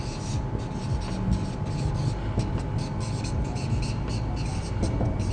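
Marker pen writing on a whiteboard: a quick run of short, irregular rubbing strokes as the equation is written out, over a faint steady hum.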